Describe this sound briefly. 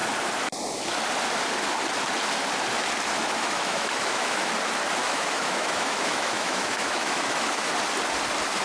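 Shallow creek rushing over flat rock ledges in small riffles: a steady splashing hiss of running water.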